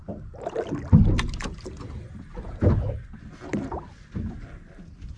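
Water slapping and lapping against the hull of a drifting fishing boat in irregular splashes, over a low rumble.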